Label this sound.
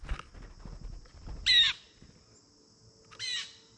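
bird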